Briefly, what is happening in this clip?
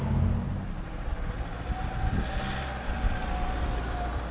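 Street traffic: a motor vehicle's engine running with a low, steady rumble.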